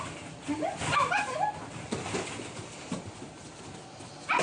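A young child's short, high-pitched wordless vocalizations, a few brief cries early on and a louder, sharper one about three-quarters of the way through.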